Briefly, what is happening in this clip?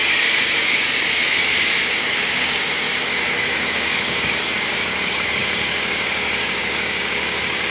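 Remanufactured 2009 Cummins ISL 8.9-litre six-cylinder diesel running at a steady idle on a test stand.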